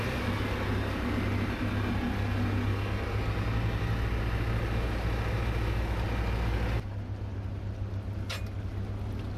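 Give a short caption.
An engine running steadily under a loud rushing noise.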